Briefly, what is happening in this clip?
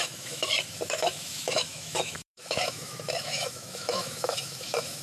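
Potatoes frying in oil in an aluminium karahi, a steady sizzle, while a metal spatula repeatedly scrapes and knocks against the pan.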